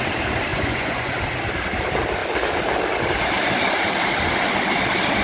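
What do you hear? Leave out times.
Beach ambience: small waves washing on the shore and wind rumbling on the microphone.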